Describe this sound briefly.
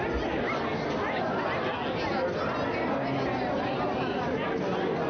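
Crowd chatter: many people talking among themselves at once, the voices overlapping into a steady murmur.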